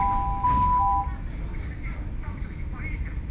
Yangpu District, Shanghai - Line 10 (Shanghai Metro)
from Wujiaochang station to East Yingao Road station, Binaural recording, Zoom H6+ Soundman OKM II